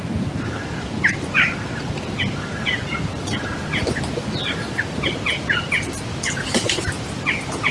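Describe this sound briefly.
Small birds chirping in short, scattered calls.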